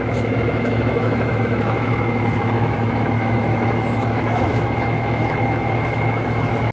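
Trawler's inboard diesel engine idling steadily, a low even hum with a thin steady whine above it.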